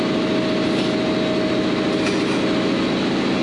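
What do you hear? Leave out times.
Bulldozer's diesel engine running steadily while its hydraulics lower the ripper shank into the tile-plow mount.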